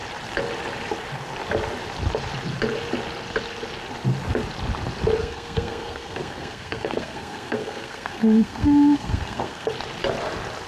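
Diced Iberian pancetta and red pepper sizzling in olive oil in a large black pan. A spoon stirs them, knocking and scraping against the pan about once a second.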